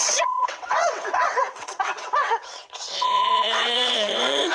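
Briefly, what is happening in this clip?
A man shouting and cursing in pain, his swear words covered by four short censor bleeps at one steady pitch.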